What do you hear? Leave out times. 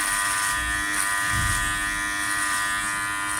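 Powertec TR 1700 cordless hair clipper running with a steady buzz as it is pushed up through thick hair, the hiss of the cutting swelling and easing with each stroke.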